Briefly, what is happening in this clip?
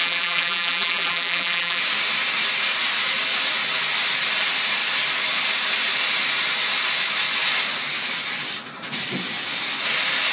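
CNC lathe machining, a loud steady hiss throughout.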